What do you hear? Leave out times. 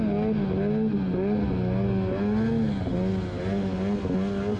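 Snowmobile engine running continuously under load while riding, its pitch rising and falling again and again as the throttle is worked.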